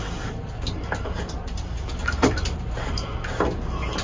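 A few light clicks and scrapes as a clear plastic cap is turned by hand on the threads of a Groco metal raw-water strainer, the thread not yet caught. A steady low hum runs underneath.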